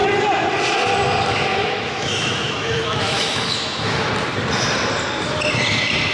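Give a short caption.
Live sound of a basketball pickup game on a hardwood court: a ball bouncing, short high-pitched sneaker squeaks, and players' voices calling out, all echoing in a large gym.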